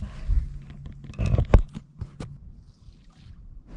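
Handling noise close to the microphone: rustling of camouflage clothing and gear with a few sharp knocks, the loudest about one and a half seconds in, as the camera is moved and set down.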